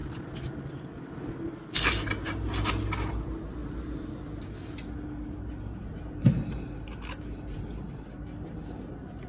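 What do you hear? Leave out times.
Battery-powered handheld fastener insertion tool running its motor in two short runs.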